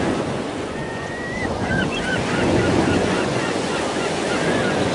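Steady rushing noise of waves and wind, like surf. A few short, faint chirps come in from about one to four seconds in.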